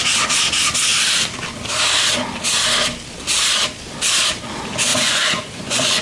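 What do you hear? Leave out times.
Kitchen sponge scrubbing back and forth over a curved wooden chair seat, working in hard wax oil: a series of short hissing rubbing strokes with brief pauses between them.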